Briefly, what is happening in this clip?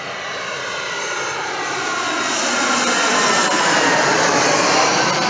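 Jet airliner flying overhead.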